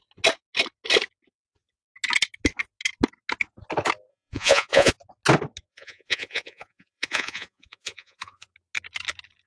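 Irregular metal clicks, knocks and scrapes as a finned valve cover is set onto a small-block Chevy cylinder head and its bolts are started by hand, with the loudest knocks about halfway through.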